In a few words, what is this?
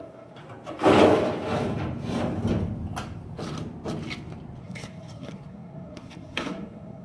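desk drawer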